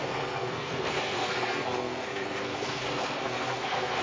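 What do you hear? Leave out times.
Helicopter hovering in place: a constant, even drone of rotor and engine with several steady held tones, loud and unchanging throughout.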